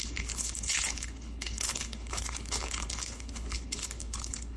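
Foil trading-card pack wrapper crinkling and tearing as it is pulled open by hand, in a run of irregular crackles with the sharpest about a second in, over a low steady hum.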